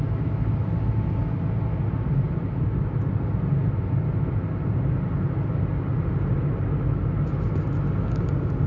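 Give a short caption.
Car driving along a road.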